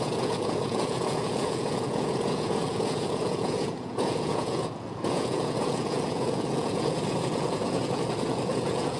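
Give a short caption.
Grumman F7F Tigercat's Pratt & Whitney R-2800 radial engines running steadily at ground idle, a loud, rough, even drone.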